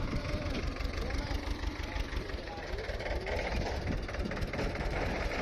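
Escort tractor's diesel engine running steadily, with voices calling in the background.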